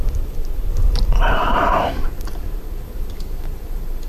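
A few faint, scattered clicks and a short breathy hiss about one and a half seconds in, over a steady low hum.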